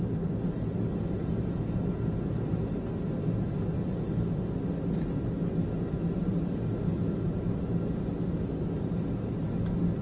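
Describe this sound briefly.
Cabin noise of a Boeing 747-200 taxiing.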